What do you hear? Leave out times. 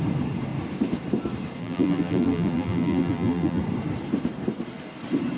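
Thameslink Class 700 electric train pulling slowly out of the platform.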